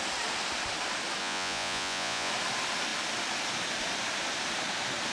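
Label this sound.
waterfall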